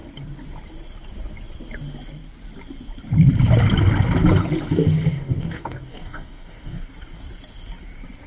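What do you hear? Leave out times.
Scuba diver breathing through a regulator underwater.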